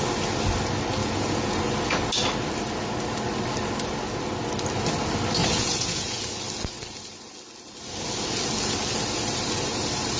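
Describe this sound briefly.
Minced garlic sizzling in hot fat in a carbon-steel wok, the sizzle building gradually.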